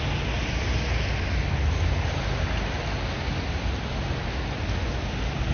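Steady city street traffic noise over a low rumble, with a passing vehicle's tyre hiss swelling and fading in the first couple of seconds.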